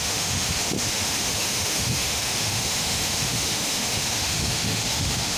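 Steady rush of water from a small rock cascade splashing into a pond, with wind rumbling on the microphone and a single knock about half a second in.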